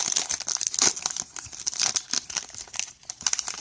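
Plastic wrapper of a Topps baseball card pack crinkling as hands tear it open, a dense continuous crackle.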